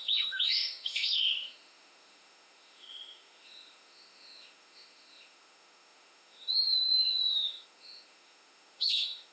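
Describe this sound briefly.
Wild songbirds singing in a forest. Phrases of rapid, high notes come in bursts.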